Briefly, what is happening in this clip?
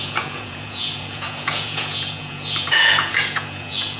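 Glass bowls clinking and knocking as biscuits are dipped in chocolate paste and handled: several sharp knocks.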